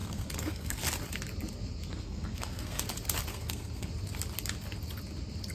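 Someone chewing crunchy Mikado-style chocolate biscuit sticks: scattered short crunches and crackles over a steady low hum.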